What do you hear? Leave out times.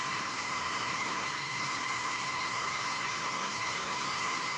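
Circular looms weaving plastic-tape tube fabric for sacks, running at a steady speed: an even mechanical din with a constant high whine.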